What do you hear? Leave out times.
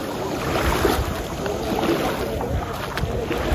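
Wind gusting on the microphone, with the sea washing on the beach behind it.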